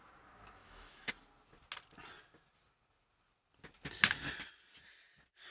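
A few sparse, light clicks of small M3 nuts and bolts being picked up and handled. The clicks are single and spread out at first, then a short, louder cluster comes a little after three and a half seconds in.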